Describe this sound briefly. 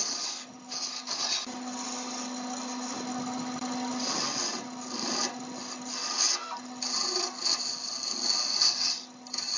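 Wood lathe running with a steady motor hum while a hand-held turning chisel cuts the spinning wood blank, a rough scraping, rasping cut that comes and goes in uneven spells as wood chips fly off.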